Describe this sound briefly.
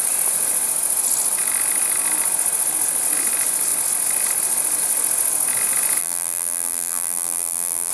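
Grasshoppers and crickets chirring: a steady high-pitched buzz, with a lower pulsing chirp that comes and goes.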